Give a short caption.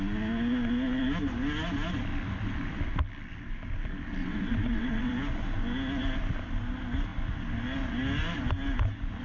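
Motocross bike engine revving hard under way.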